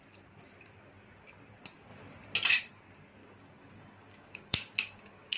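Light clinks and clatter of stainless steel bowls and plates being handled while food is mixed by hand. A brief louder scrape comes about two and a half seconds in, and a few sharp clinks come near the end.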